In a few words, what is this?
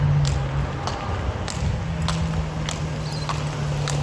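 horse hooves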